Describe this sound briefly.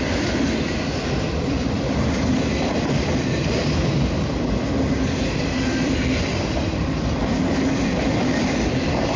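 Autorack freight cars rolling past close by: a loud, steady rumble of steel wheels on rail.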